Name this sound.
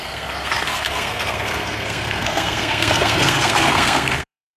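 water splashing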